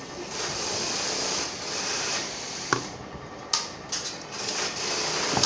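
Handling noise from an opened aluminium-cased micro-inverter being worked on and turned over. Two stretches of rough scraping and rustling, with a few sharp clicks and knocks from the metal case and board.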